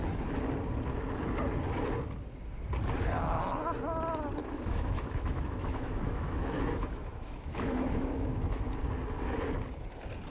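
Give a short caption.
Electric mountain bike riding fast down a dirt trail: knobby tyres rolling and rattling over the ground, with wind rushing over the action camera.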